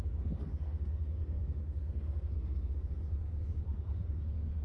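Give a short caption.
Steady low rumble of the ferry's diesel engines heard from the deck while under way.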